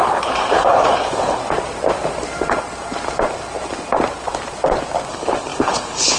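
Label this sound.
footsteps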